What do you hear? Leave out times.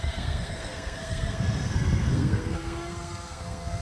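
Micro RC pattern plane's motor and propeller whining in flight, the pitch shifting up and down several times, over a low uneven rumble.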